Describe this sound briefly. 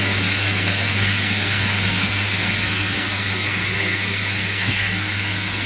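Hotpoint front-loading washing machine running with its drum turning.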